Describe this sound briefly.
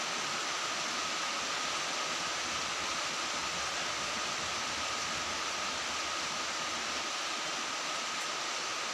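Steady, even rushing noise like running water or a fan, with a faint steady high tone running through it; it does not change in level.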